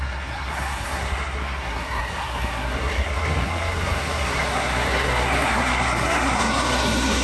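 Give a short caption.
A fire truck drives past.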